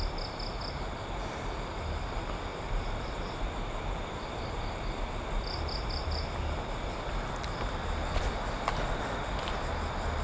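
Night forest ambience: a steady rushing noise under a thin, high insect drone, with quick runs of three or four high chirps every five or six seconds. A few light crackles come in the second half as someone walks over dry leaves.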